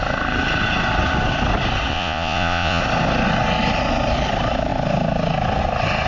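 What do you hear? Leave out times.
Eurocopter EC135 air ambulance helicopter lifting off and climbing away overhead, its turbines whining and its main rotor beating steadily and loudly.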